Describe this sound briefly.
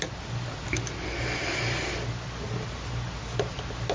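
Small clicks and taps of a compact camera and small hand tools being handled and set down on a stainless-steel work surface.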